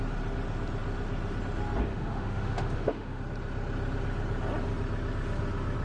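Kubota L6060 tractor's diesel engine running steadily, heard from inside the cab, with a few short knocks or clunks about 2 and 3 seconds in.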